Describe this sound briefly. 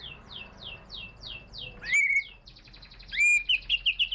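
White-rumped shama (murai batu) singing loudly: a rapid, varied run of whistled notes, sliding phrases, chirps and fast trills.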